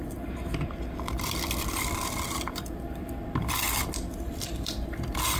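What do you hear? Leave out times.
A Kokuyo DotLiner glue tape runner drawn across a small piece of cardstock, and the paper rubbed and pressed down by fingers on a wooden desk: soft scratchy strokes and small clicks.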